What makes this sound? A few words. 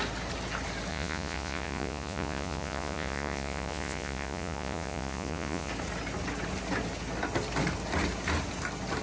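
jaw crusher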